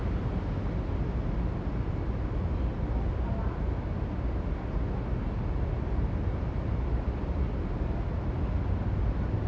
Rua Taguá - Night
Night in São Paulo in one business day. #brasil #SAOPAULO #CENTRO #Hospitais #BRAZIL